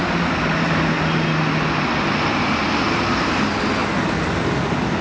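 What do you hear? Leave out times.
Fire engines and an ambulance pulling away, their diesel engines running with road noise.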